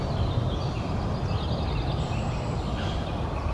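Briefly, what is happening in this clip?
Wetland ambience: small birds singing in the background, short chirps and trills throughout, over a steady low noise.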